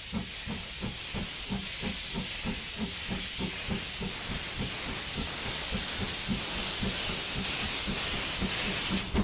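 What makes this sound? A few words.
steam locomotive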